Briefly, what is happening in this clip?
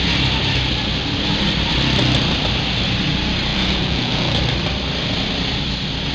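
Several go-kart engines running loud as the karts lap and pass close by.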